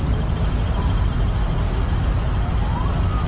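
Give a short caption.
Steady low rumble of decorated trucks' diesel engines idling side by side.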